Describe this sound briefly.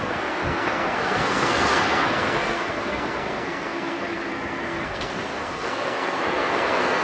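Road traffic: articulated lorries running past, a dense rush of engine and tyre noise.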